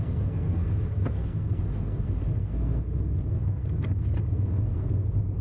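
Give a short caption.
Road and engine noise inside a moving car: a steady low rumble of tyres and engine.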